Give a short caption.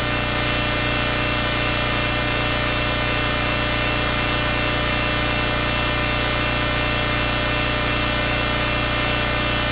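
Steady electrical mains hum with many evenly spaced overtones, unchanging, with no other sound.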